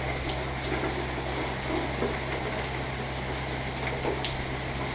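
Steady rain falling, with a few sharp drip ticks and a steady low hum underneath.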